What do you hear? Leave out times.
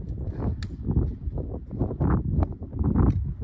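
Scattered knocks, scrapes and rustles of hikers with trekking poles and backpacks scrambling up a rock cleft, with a few brief bits of voice.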